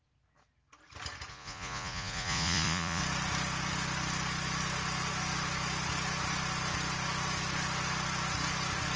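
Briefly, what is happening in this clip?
Earthquake Victory rear-tine tiller's 196 cc Kohler single-cylinder engine being pull-started.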